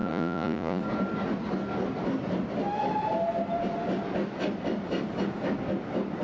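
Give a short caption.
Railway passenger coaches rolling past, their wheels clicking steadily over the rail joints.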